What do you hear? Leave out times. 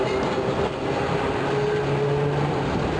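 Electric trams running on street rails: a steady rumble of steel wheels on the track.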